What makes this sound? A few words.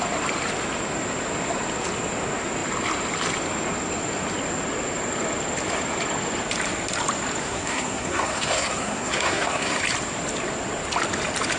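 river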